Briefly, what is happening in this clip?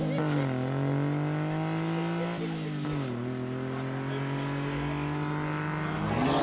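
Honda Acty kei truck engine accelerating through its exhaust as the truck drives past. The pitch rises, drops back with each gear change and holds steady.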